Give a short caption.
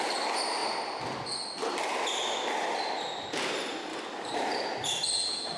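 Squash rally.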